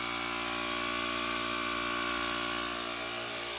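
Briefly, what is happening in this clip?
Fanttik X8 cordless tire inflator's compressor running under load as it pumps a nearly flat car tire up from about 5 PSI, a steady loud motor drone with a high whine, reading about 85 dB on a sound meter.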